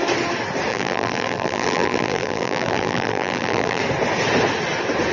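Double-decker passenger train passing at close range: a steady noise of coaches and wheels running along the rails.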